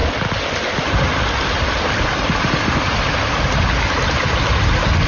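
Small rocky woodland creek running, a steady rush of water over stones.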